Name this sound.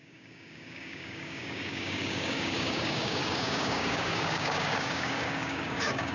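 van door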